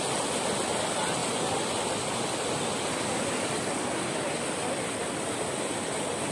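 Muddy floodwater rushing over a submerged road: a steady, unbroken rush of fast-flowing water.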